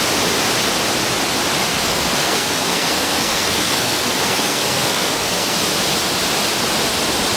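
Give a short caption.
Flume Brook cascading over rocks in small falls: a steady, even rush of water.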